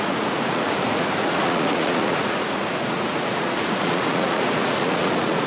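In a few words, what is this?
ambient noise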